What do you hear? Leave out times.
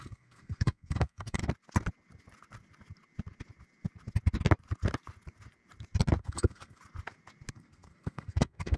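Leather being handled on a workbench, with many irregular sharp taps and knocks.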